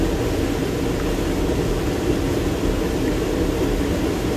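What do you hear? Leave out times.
Steady rushing of creek water, an unbroken even roar that is strongest low in pitch.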